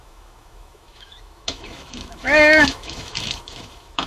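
A single short pitched vocal sound, about half a second long with a wavering pitch, about two and a half seconds in, preceded by a sharp click.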